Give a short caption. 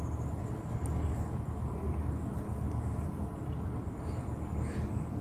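Steady, low outdoor background rumble with no distinct events standing out.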